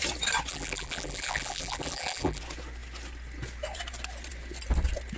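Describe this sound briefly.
Dishes being washed by hand at a kitchen sink: a sponge scrubbing, and scattered clinks and knocks of glass and crockery set down and handled.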